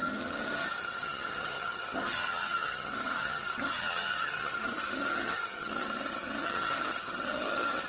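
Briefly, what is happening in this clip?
Two-stroke dirt bike engine running steadily under way.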